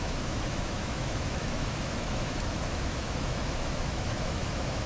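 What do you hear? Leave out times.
Floodwater rushing through a dam's open spillway gates in a loud, steady torrent, a dense even rush with no letup.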